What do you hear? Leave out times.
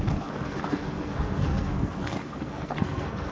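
Wind buffeting the microphone and choppy water splashing against a boat's hull.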